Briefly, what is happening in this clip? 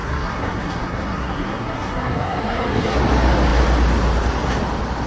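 Road traffic going by close at hand: cars and heavier vehicles passing one after another.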